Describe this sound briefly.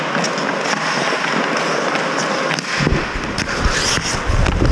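Ice hockey play around the net: skates scraping the ice and sharp clacks of sticks and puck.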